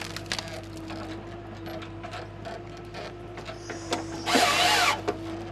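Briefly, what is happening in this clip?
Malwa 560H forest harvester running steadily while its Log Max 928 harvester head works a tree, with snapping and cracking of wood.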